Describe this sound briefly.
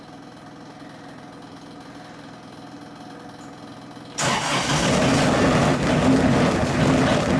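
Kioti CS2410 compact tractor's diesel engine being started in a semi-cold start, its block heater plugged in.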